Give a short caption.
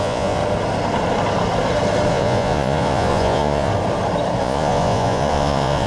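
Shantui crawler bulldozer's diesel engine running steadily under load as it pushes stone and soil, with a reversing alarm beeping over and over.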